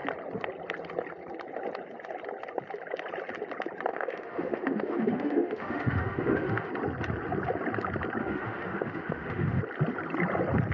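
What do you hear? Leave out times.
Water sloshing and gurgling around the camera during snorkeling, with many small knocks and splashes.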